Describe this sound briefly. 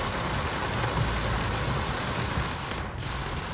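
Heavy rain falling on a car's windshield and roof, heard from inside the moving car, over the low rumble of the car on the wet road.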